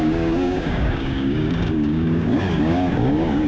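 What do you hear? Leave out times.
A 2023 KTM 300 XC's fuel-injected single-cylinder two-stroke engine being ridden hard, revving up and down over and over as the throttle is opened and closed.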